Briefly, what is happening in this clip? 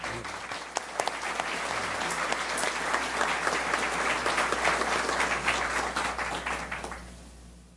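Audience applause.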